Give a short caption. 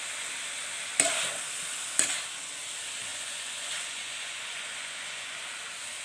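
Chicken pieces sizzling in a metal electric wok as they are stir-fried.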